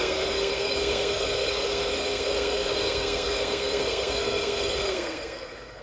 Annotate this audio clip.
Sound effects > Objects / House appliances
An electric mixer turning on, running at high speed and turning off.